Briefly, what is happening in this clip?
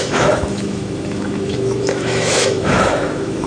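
Thick udon noodles slurped from a bowl.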